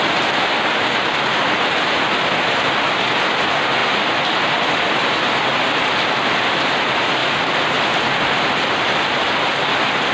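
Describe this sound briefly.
Rain falling steadily, a loud, even hiss with no thunder.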